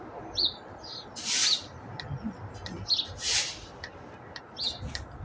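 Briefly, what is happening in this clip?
Close-up eating sounds.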